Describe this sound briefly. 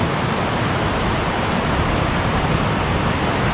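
Mountain stream rushing over rocks and boulders: a steady, unbroken rush of water.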